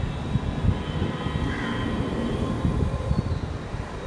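A pen writing on paper laid on a desk: irregular soft low knocks and rumble as the strokes go down.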